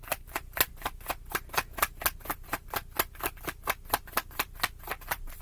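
Tarot cards being shuffled by hand: a quick, even run of sharp card slaps, about six a second, stopping just before the end.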